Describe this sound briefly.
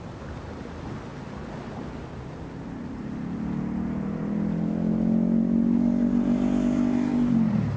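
A motor vehicle passing close by over a steady wash of waves on shoreline rocks.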